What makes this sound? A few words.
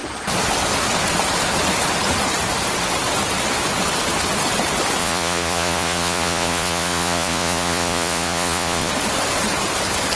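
rushing noise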